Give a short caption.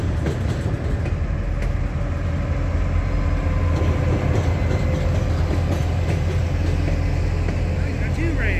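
CSX rail train's freight cars and rail-handling flatcars rolling slowly past at close range while backing onto a siding: a steady low rumble with clicking of wheels over the rail joints.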